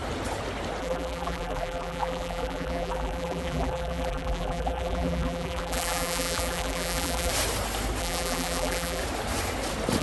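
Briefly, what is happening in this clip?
Steady rush of a shallow mountain river running over stones.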